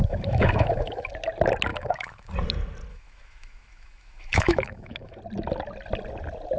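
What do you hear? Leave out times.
River water heard underwater through a submerged camera: a steady rushing of the current, with scattered clicks and knocks as hands shift and handle rocks on the riverbed.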